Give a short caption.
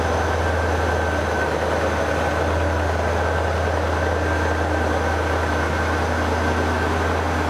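A 1972 Chevrolet Corvette's small-block 350 V8 with headers and dual exhaust idling steadily.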